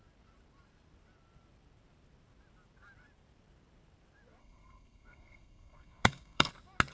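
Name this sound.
geese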